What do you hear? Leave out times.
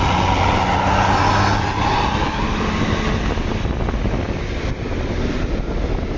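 Tour bus driving past close by with its engine running, sounding its Basuri telolet horn.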